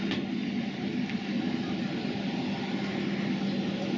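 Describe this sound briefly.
Narrowboat engine running steadily as the boat passes close by, growing a little louder as its stern draws near.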